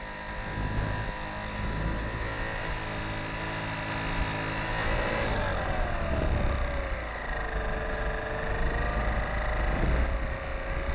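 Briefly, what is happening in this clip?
Motor and propeller of a small radio-controlled airplane, heard from a camera mounted on the plane, with wind rushing over the microphone. The motor holds a steady high pitch.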